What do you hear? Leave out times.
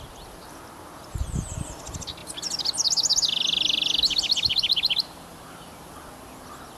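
House wren singing.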